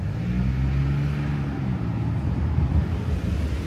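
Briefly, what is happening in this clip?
A car driving close by, its engine hum shifting in pitch as it moves.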